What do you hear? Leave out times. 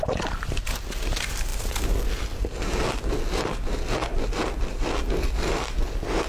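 Close-miked crunching of shaved ice being bitten and chewed, many irregular crisp crunches, along with a metal spoon scooping through the ice in a glass bowl.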